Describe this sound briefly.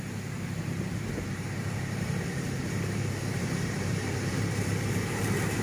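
D19E-942 and D11H-345 diesel locomotives hauling a freight train up a grade.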